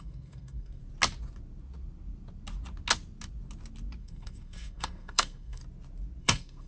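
Plastic palm rest of a Lenovo ThinkPad X230 clicking and snapping as its clips are prised free of the chassis by hand: scattered sharp clicks, the loudest about a second and a half, three and six and a half seconds in.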